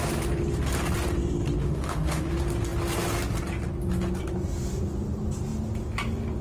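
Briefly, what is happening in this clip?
Clear plastic bag rustling and crinkling as cords are rummaged through inside it.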